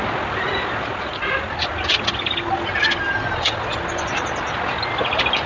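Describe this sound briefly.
Birds chirping and calling in short scattered notes.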